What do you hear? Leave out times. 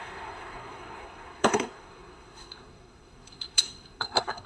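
Scattered metallic clinks and clatter as aluminium chips are brushed off a milling-machine vise and the machined piston is handled and lifted from its jaws.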